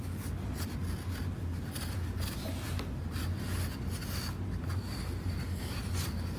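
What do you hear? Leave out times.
Chalk stick scratching on cardboard in short, irregular strokes as it is traced around the inside of a plastic stencil, over a steady low hum.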